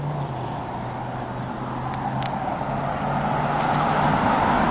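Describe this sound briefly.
Road traffic passing close by on a two-lane street.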